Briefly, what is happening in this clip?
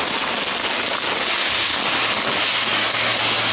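Castillo fireworks tower burning: a loud, continuous hiss and crackle of sparking fountains.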